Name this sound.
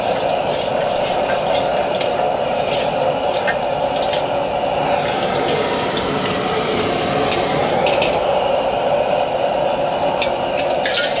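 frying oil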